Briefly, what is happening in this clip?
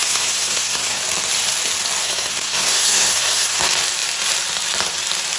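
Boiled potato balls sizzling in hot refined oil in a nonstick frying pan as they are lightly sautéed: a steady hiss with a few faint pops.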